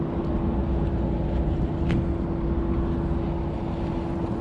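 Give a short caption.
Small fishing boat's motor running steadily with a constant hum under a wash of water and wind noise, with a few sharp clicks scattered through.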